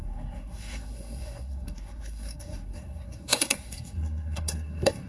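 Thin 0.032-inch stainless safety wire being fed through a drilled bolt head on an alternator bracket: low rubbing and scraping from the hands and wire, with a quick cluster of sharp metallic clicks about three and a half seconds in and a single click near the end.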